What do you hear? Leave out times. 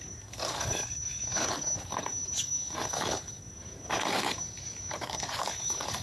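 Radio-controlled Baja Bug rock crawler's tyres scrabbling and crunching on gritty sandstone in several uneven surges as it climbs.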